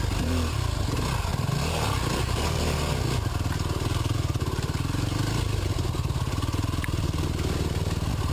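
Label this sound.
dirt bike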